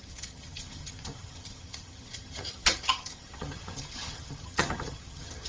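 Scissors snipping through handlebar tape, then scattered small clicks and taps as the cut end of the tape is handled and pressed onto the bar, with a few dull knocks in the second half.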